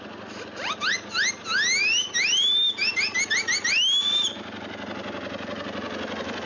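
Steam whistle on a miniature steam traction engine blown in a quick series of about a dozen short toots, each rising in pitch and then holding, stopping about four seconds in. A steady background of engine and road noise runs underneath.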